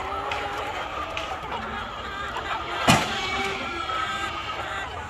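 A large flock of chickens clucking together in a continuous din of many short calls, with one sharp knock about three seconds in.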